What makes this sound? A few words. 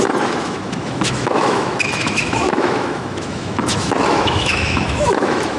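tennis rally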